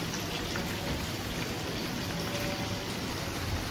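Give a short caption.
Breaded chicken frying in hot oil, giving a steady, even sizzle.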